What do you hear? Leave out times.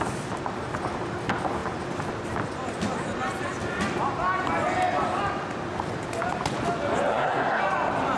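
Boxing-arena crowd.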